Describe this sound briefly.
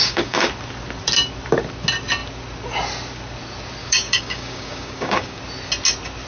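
Irregular metal clinks and taps of steel mower blades, washers and bolts being handled and fitted to the blade holder, with the bolts started by hand.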